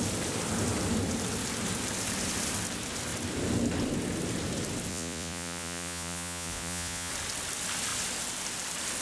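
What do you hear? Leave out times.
Heavy rain pouring steadily.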